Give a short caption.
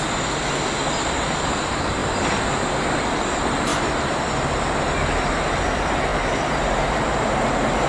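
Train running at a station.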